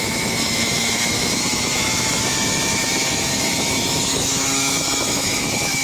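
49cc mini dirt bike's small petrol engine running steadily at road speed, a steady drone with a high whine, mixed with wind rushing over the microphone.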